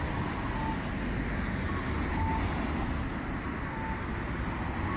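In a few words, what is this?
train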